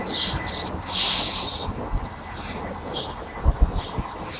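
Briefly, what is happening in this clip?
Small birds chirping over and over, with the thin steady high whine of a Walkera QR LadyBird micro quadcopter's motors in flight. A few low bumps.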